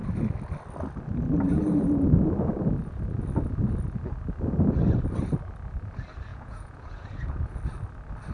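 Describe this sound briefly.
Wind buffeting the microphone and choppy water slapping against a small boat, in irregular gusts and knocks, with a few faint voices.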